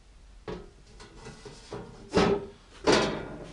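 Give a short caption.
Aluminium checker plate sheet being handled and laid onto a Land Rover back door: a few knocks and scrapes of metal on metal.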